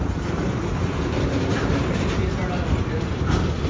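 Freight train's autorack cars rolling slowly along the rails: a steady low rumble of wheels on track.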